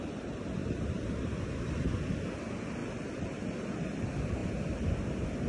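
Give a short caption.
Wind buffeting the microphone in a fluttering rumble over the steady wash of small waves breaking on a sandy beach.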